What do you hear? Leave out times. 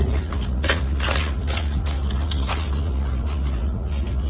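Paper banknotes rustling and crackling in the hands as they are counted and stuffed into a cash budget envelope: a run of short, crisp crackles and flicks at irregular intervals.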